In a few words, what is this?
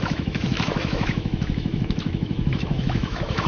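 small engine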